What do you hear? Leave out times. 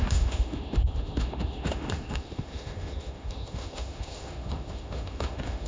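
A pony's hooves trotting on a soft forest path: faint, uneven footfalls.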